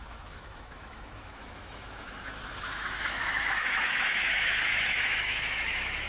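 Floodwater pouring over a stone wall and splashing onto the road, a rushing hiss that swells about two and a half seconds in as the car comes alongside and then eases. A car engine hums low underneath.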